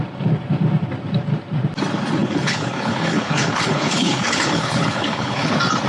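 A car driving slowly over a rough dirt track: a steady low rumble of tyres and engine, with irregular knocks and rattles as it bumps over the ground. It gets louder and rattles more about one and a half seconds in.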